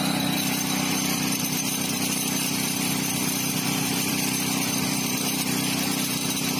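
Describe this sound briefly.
Small petrol engine of a concrete poker vibrator running steadily at constant speed, a loud, unbroken engine drone.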